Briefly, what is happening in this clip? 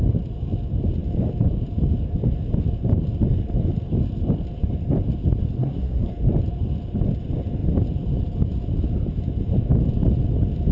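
Wind buffeting a GoPro's microphone on a fixed-gear bicycle at race speed: a loud, irregular low rumble.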